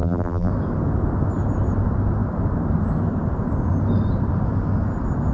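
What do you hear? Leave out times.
Steady low rumble of outdoor background noise, with a few faint, short high-pitched peeps.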